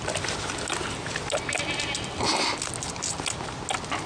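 Kid goat sucking fast at a bottle nipple: a run of quick, wet clicks and smacks, with one louder noisy burst about two and a half seconds in.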